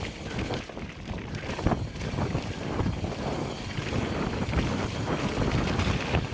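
Mountain bike ridden fast down a wet dirt singletrack: wind rushing over the camera microphone and tyres rolling on the trail, with irregular knocks and rattles from the bike over the bumps. A single sharp knock comes just before the end.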